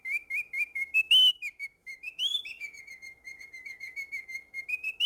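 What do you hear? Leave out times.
Male cockatiel singing.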